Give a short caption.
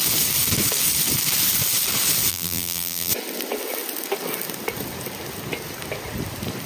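Food frying, a steady sizzle with many small crackles.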